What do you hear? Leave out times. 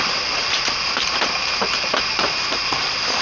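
Rain dripping and pattering in irregular drops, over a steady high-pitched drone of night insects.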